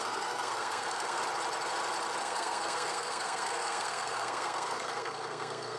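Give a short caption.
Milling machine running a gear cutter through a metal gear blank, a loud steady chattering cut.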